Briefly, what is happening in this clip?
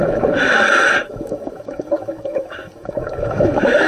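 Diver breathing through a scuba regulator in a full-face mask, about eight breaths.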